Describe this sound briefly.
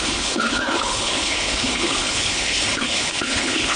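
Chopped onions sizzling in hot ghee in a wide metal pan while a perforated steel spoon stirs them, with a steady frying hiss and repeated clinks and scrapes of the spoon against the pan.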